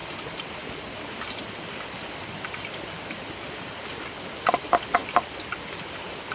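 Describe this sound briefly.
Loud sizzling hiss of food frying in a hot pan over a wood fire.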